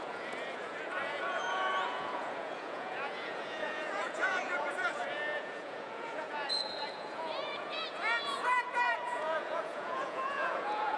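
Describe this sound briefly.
Arena crowd and coaches shouting over one another during a wrestling bout, a dense mix of many voices. A referee's whistle blows briefly a few times.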